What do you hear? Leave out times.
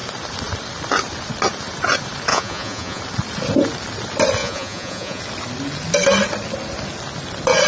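Mushrooms and bell peppers sizzling on a large iron griddle pan over a wood fire, with a metal skimmer scraping and clinking against the pan in short knocks.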